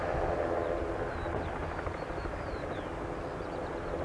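RAF Westland Sea King helicopter in flight: its twin Gnome turboshaft engines and rotor make a steady hum over a low rumble. A single sharp click comes about one and a half seconds in.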